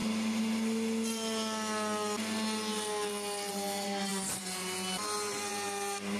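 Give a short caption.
Router motor of a benchtop router table running at its lowest speed, about 11,500 rpm, reaching full speed just after it starts.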